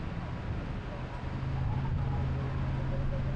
Soundscapes > Other
250827 100222-2 PH Loading a ferryboat
Loading a ferryboat, then leaving. I made this recording in the harbour of Calapan city (Oriental Mindoro, Philippines), from the deck of a ferryboat. One can hear the vehicles (cars, motorcycles and trucks) loading the ship while people are talking and sometimes shouting on the pier. When finished, the gate of the ship are activated (at #15:18) and closed. Recorded in August 2025 with a Zoom H5studio (built-in XY microphones). Fade in/out applied in Audacity.
squeak, field-recording, bang, boom, port, squeaking, engine, ferry, trucks, ship, Philippines, harbour, Calapan-city, load, boat, noisy, voices, machine, pier, loading, ferryboat, motorcycles, heavy, vehicles, machinery, loud, atmosphere, noise, cars